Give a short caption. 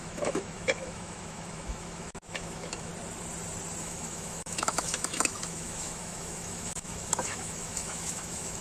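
Spatula stirring and scraping potatoes in a nonstick frying pan, a few short scrapes and taps at intervals over a steady frying hiss.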